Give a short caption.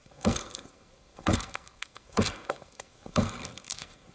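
Forged Toporsib "Burunduk" axe chopping into a felled tree trunk, bucking it into a log.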